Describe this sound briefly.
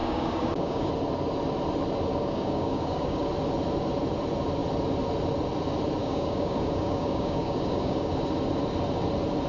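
Steady cockpit drone of a NASA ER-2 in high-altitude flight: noise from its turbofan engine and the airflow, with a steady multi-toned hum.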